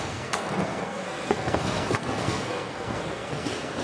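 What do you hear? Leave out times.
Thirty-pound combat robots driving and ramming each other in an enclosed arena: a continuous clatter of scraping and repeated knocks and bangs against the floor and walls.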